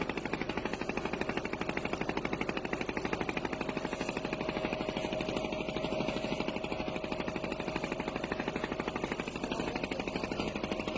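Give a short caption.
Boat engine running steadily at an even pace, a continuous mechanical beat with a steady hum.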